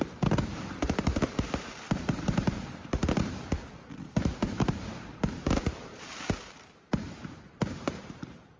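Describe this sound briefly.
Consumer aerial fireworks going off in a dense, continuous string of bangs and bursts.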